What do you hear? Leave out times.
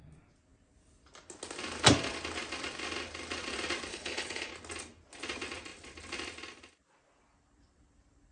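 Roller blind on a sliding glass door being raised.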